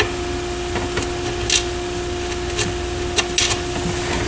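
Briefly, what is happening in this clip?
Scattered small clicks and knocks from hands and a hand tool working on a turntable's base.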